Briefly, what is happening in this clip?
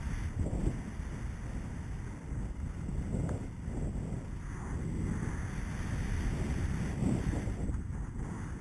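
Wind rushing over a helmet-mounted camera's microphone during a downhill ski run: a low rumble that swells and eases, with the hiss of skis sliding on packed snow underneath.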